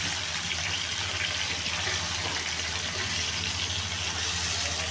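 Chicken pieces frying in shallow oil in a frying pan, a steady sizzle.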